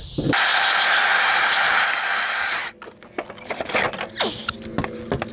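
Greenworks battery leaf blower running for about two seconds with a steady high whine over its rush of air, then cutting off suddenly. After it come a series of knocks, clicks and scrapes of hive boxes being handled.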